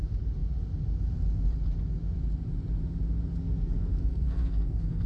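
Steady low rumble of a car being driven, heard from inside the cabin: engine and tyre noise on a wet asphalt road, with a faint steady hum above the rumble.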